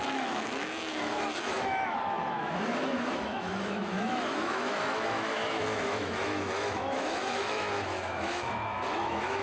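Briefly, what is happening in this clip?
Rock-bouncer buggy engine revving on a rock climb, mixed with a crowd of spectators shouting and cheering.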